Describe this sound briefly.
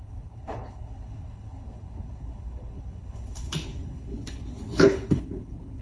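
Motor oil pouring from the spigot of a bag-in-box container into a plastic measuring jug.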